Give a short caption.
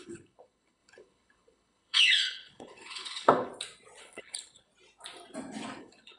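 Close-up eating noises from two people eating by hand: chewing and lip smacking with small clicks.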